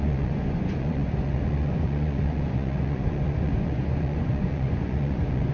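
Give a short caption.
Airbus A320 cabin noise heard from a seat beside the wing while descending on approach: a steady drone of the jet engines and rushing airflow, with a constant low hum.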